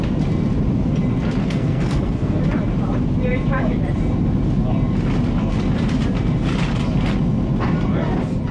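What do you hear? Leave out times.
Inside a Metro-North Comet V commuter rail coach rolling slowly along the platforms into a terminal: a steady low rumble of the wheels and running gear on the track, with a few clicks from rail joints or switches.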